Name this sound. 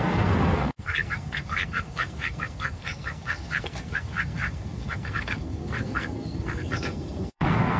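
duck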